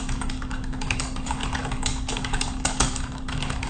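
Computer keyboard being typed on: a quick, uneven run of keystroke clicks as a line of code is entered.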